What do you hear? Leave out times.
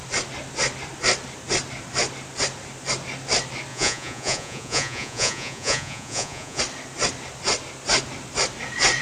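Breath of fire.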